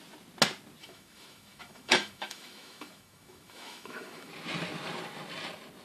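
Red plastic gate doors of a Playmobil toy fire station being swung open, with two sharp clicks about a second and a half apart and a few lighter ticks. Near the end, a rustling scrape of the plastic module being handled and moved.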